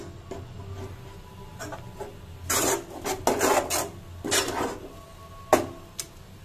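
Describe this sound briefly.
Spinach purée sizzling as it goes into hot oil and fried masala.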